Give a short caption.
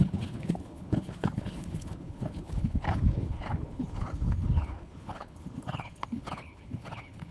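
Hoofbeats of a grey Holsteiner gelding cantering on sand arena footing, a steady run of soft thuds.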